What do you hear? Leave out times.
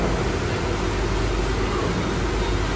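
Steady din of vehicle engines running on a ferry's enclosed vehicle deck, with trucks and motorcycles waiting to drive off the ship.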